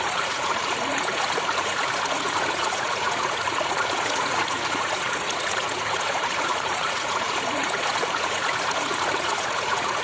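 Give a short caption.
Pond water splashing and rushing steadily, churned by a dense crowd of feeding fish at the surface, with no single splash standing out.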